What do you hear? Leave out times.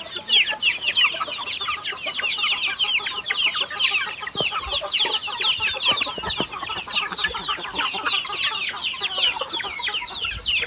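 A flock of young chickens peeping in a dense, continuous chatter of short high chirps.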